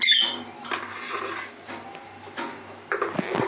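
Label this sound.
lovebird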